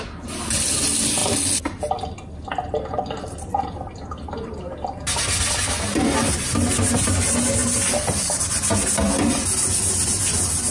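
Tap water running into a stainless steel sink while a new carbon steel wok is scrubbed in hot soapy water with a stainless steel scrubber to strip its factory anti-rust coating. The running water and scrubbing become steady from about four and a half seconds in.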